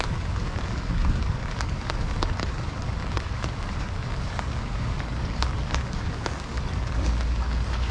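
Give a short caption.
Steady rain falling, a dense patter of many small drop taps.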